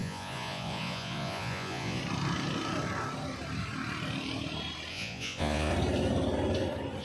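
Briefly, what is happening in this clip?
Road traffic.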